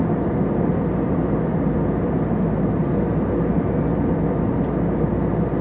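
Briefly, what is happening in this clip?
Steady cabin noise of an Airbus A320neo airliner in flight: an even, low-pitched rush of engines and airflow heard from inside the passenger cabin.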